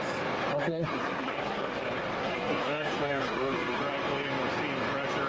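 John Deere tractor's diesel engine running steadily and loud, driving the planter's hydraulics for an accumulator charge test, with voices faintly over it.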